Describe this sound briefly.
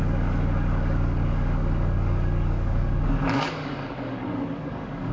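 Jeep Wrangler engine running through its exhaust.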